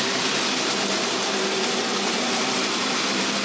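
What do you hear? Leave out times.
N-gauge model electric locomotive and coaches running by on the track: a steady small-motor hum over the rush of wheels on the rails.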